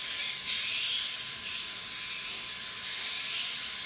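Dromida 1/18-scale electric RC rally car driving on a smooth concrete floor: a steady high motor-and-gear whine with tyre hiss, a little louder in the first second.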